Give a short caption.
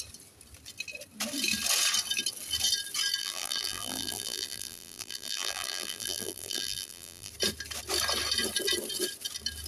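Dry, gritty sand-cement with small stones crushed and crumbled between bare hands, the grains and pebbles falling and pattering into a pot. The sound comes in irregular bursts of crunching and rattling clicks, with short quieter pauses between handfuls.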